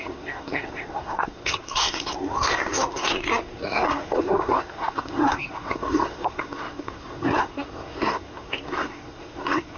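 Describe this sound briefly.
Close-up mukbang eating sounds: a man chewing and biting rice, meat curry and vegetables eaten by hand, with wet mouth clicks, smacks and crunches in uneven bursts.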